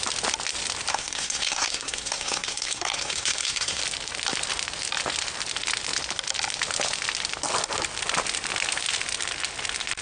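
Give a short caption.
A large brush-pile fire of storm-felled tree branches burning, crackling steadily with a dense patter of small pops and snaps.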